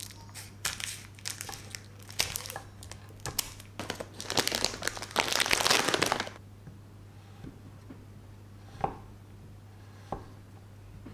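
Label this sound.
knife chopping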